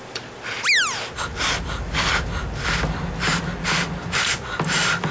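A short falling whistle about a second in, then quick huffing breaths, about three a second, as someone with a mouthful of very hot food breathes in and out to cool it.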